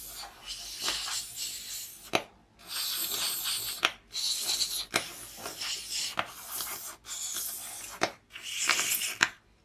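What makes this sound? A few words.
aerosol spray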